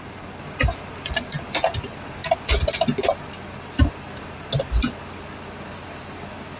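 Typing on a computer keyboard: a quick run of faint keystroke clicks starting about half a second in and stopping about four and a half seconds in.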